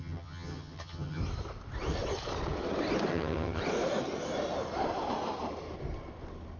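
Arrma Outcast 8S electric RC truck driving over rough, rocky ground strewn with debris: motor whine rising and falling with the throttle, mixed with tyre and rattle noise, loudest in the middle.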